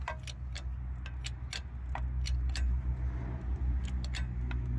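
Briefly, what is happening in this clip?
Hydraulic bottle jack being pumped by its handle to press a bearing onto a ring gear carrier, giving repeated sharp metallic clicks and clacks. A steady low drone runs underneath.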